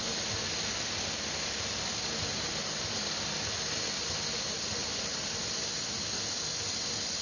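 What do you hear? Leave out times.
Plasma cutting torch of a gantry plasma table hissing steadily as it cuts through a steel dome.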